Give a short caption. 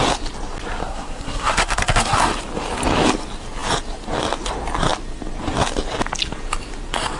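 Biting into and chewing a soft, powdery block of frozen shaved ice: dense crunching and crackling.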